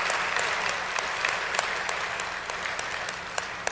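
Audience applauding and slowly dying down, with a few separate claps standing out as it thins toward the end.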